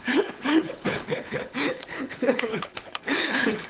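People laughing in short, breathy giggling bursts, with a brief burst of static hiss at the very end.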